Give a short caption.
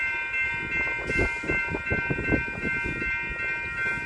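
Railroad grade-crossing warning bell ringing steadily as the crossing activates for an approaching train, over irregular low rumbles.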